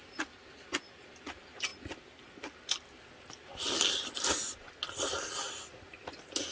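A person eating beef hangover soup with a metal spoon: faint chewing with small mouth clicks about twice a second, then a longer slurp of broth from the spoon about three and a half seconds in.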